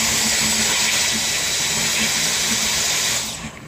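Handheld hot-air hair styler running: a steady airy hiss with a faint high whine from its motor, cutting off about three and a half seconds in.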